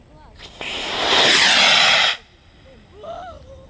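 Model rocket motor igniting and lifting off: a hiss builds into a loud rushing roar for about a second, falling in pitch as the rocket climbs away, then cuts off suddenly.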